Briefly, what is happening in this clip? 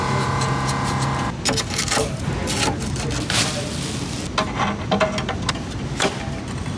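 Workshop handling noise from a carbon road bike frame build: scattered clicks and short rustles of parts and packaging.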